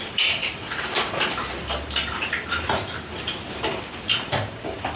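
Mouth sounds of lollipop sucking: a scatter of short, wet clicks and smacks.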